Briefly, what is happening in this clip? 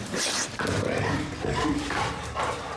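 Yellow Labrador making short, uneven whimpering and breathy noises, excited at being reunited with its owner.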